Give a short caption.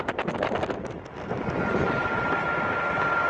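Traffic noise from a car driving in city traffic among coaches.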